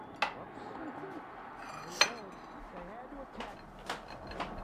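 Glassware handled on a table: a bottle capped and set down and drinking glasses picked up, with one sharp clink about two seconds in that rings briefly, then a few lighter knocks.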